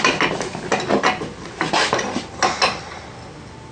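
Light metallic clinks and rattles from a headset press tool as its cup and T-handle are handled and threaded onto the press rod. The clinks come irregularly over the first three seconds, then die down.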